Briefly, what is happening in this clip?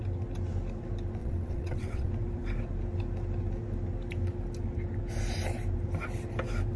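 Wooden spatula stirring and scraping kimchi fried rice around a nonstick frying pan, in irregular scratchy strokes, over a steady low hum.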